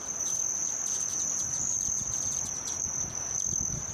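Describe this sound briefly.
Many hummingbirds at feeders: their wings make a steady high-pitched buzzing trill, with scattered short chips and chirps from the birds over it.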